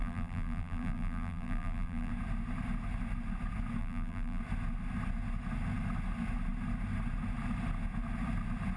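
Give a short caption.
Flexwing microlight trike's pusher engine and propeller running steadily in level cruise, mixed with heavy wind rush on a wing-mounted microphone.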